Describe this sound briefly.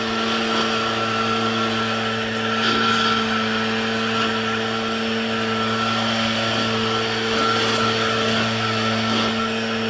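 Small gasoline engine of lawn-care equipment running steadily at full throttle, with a steady high whine over a hiss.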